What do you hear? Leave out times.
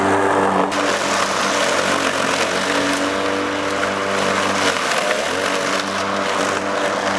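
A few light clicks over quiet outdoor sound.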